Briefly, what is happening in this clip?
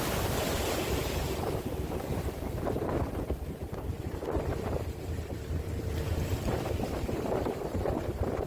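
Ice-breaking sightseeing boat pushing through drift ice, with a steady low rumble and wind buffeting the microphone.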